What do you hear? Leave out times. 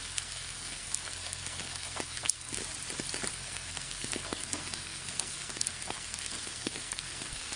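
Waterfall splashing steadily: an even hiss of falling water dotted with many separate drips and splashes.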